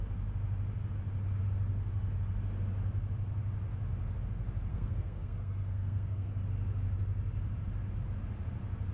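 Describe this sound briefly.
Metronom double-deck regional train running at speed, heard from inside the coach: a steady low rumble with a faint high whine running over it.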